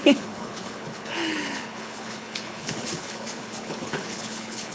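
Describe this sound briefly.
Malamute puppies playing tug-of-war with a rope toy.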